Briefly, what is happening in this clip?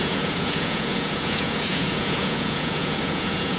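Steady machine-like background hum with a few faint clicks and knocks as the rack door's steel block-off panel and its nuts and washers are handled.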